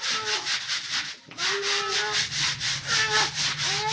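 Bundle broom scrubbing the wet concrete floor of a drained fish pond, rough rhythmic strokes about four a second, scouring off algae. A few short wavering pitched sounds come and go over it, and a low steady hum joins about halfway through.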